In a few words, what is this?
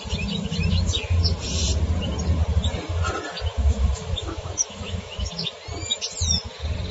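canary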